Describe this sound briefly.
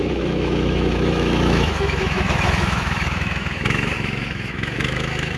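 Small off-road buggy's engine revving up and easing off over and over as it is driven around a dirt track.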